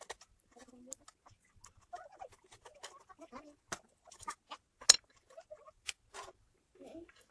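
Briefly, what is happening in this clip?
Scattered faint clicks and knocks of hard plastic housing parts and small screws being handled as an electric clothes iron is taken apart by hand, with a few sharper clicks among them.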